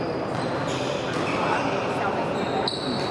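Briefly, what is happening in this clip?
Badminton rally in a large sports hall.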